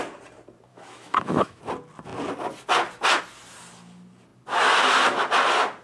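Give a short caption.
Parts of a large-format wet plate holder rubbing and scraping as a panel is slid and seated in it, with a few short knocks.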